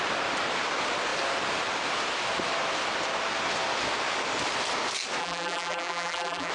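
Steady rush of small waves washing among rocks and coarse sand at the water's edge, mixed with wind on the microphone, with a brief louder rush about five seconds in.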